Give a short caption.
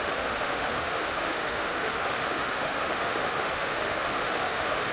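Steady rain falling, a dense even hiss with no single drops or other events standing out.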